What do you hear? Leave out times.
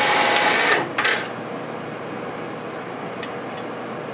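Machine spindle running while a number 25 pilot drill cuts a hole for a 10-24 tap in metal.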